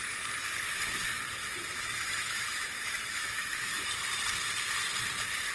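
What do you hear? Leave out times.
Water rushing and splashing along a Dagger Alchemy sea kayak's hull and paddle blade as it is paddled through small waves. It makes a steady hiss with a low rumble underneath.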